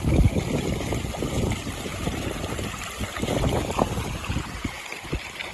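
Shallow stream water trickling and lapping, with irregular gusts of wind buffeting the microphone.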